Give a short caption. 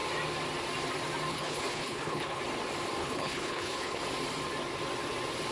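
A boat's engine drones steadily under way over a constant rush of wind and water.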